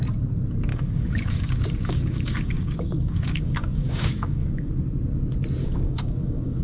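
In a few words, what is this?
fishing lure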